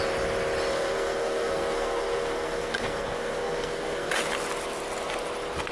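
Steady hum of motor vehicles running at the roadside, with road noise and a few short clicks partway through.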